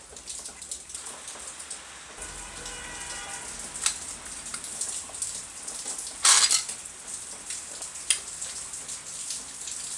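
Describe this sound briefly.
Aerosol spray paint can being shaken, its mixing ball rattling in a run of quick clicks.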